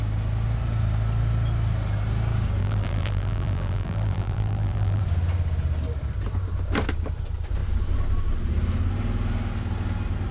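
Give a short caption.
Can-Am Defender Max HD10 side-by-side's V-twin engine running steadily as it drives, heard from inside the cab.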